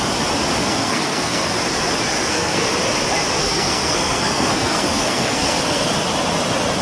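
Surf washing onto a sandy beach: a steady hiss of breaking waves.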